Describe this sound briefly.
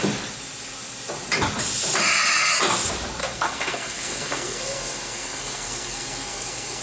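CNC vertical milling machine between cuts.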